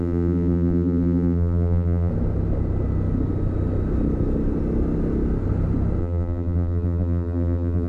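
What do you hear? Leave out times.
Suzuki V-Strom 1050XT's V-twin engine on the road, its pitch climbing under throttle several times.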